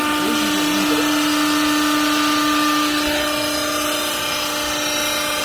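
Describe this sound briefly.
Used-clothes hydraulic baler's electric motor and hydraulic pump running with a steady hum while the press works.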